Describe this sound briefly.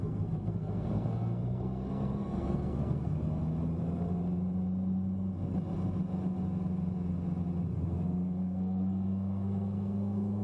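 Engine of a road vehicle running steadily on the move, with road noise underneath.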